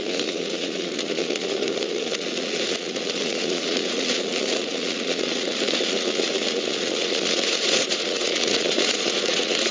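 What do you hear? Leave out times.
Steady road noise inside a car moving along a wet highway in rain: tyres on the wet pavement and the engine running.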